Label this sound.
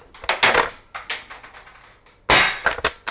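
air rifle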